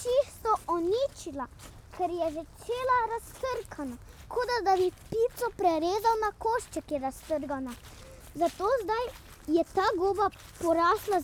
Trije ribniki, Podova, Slovenia - lecture: on mushrooms
short lecture on mushrooms while walking on a path through reeds